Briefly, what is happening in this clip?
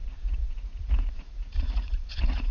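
Footsteps on wet tidal mud and sand with irregular knocks and scrapes, over a steady low wind rumble on the microphone.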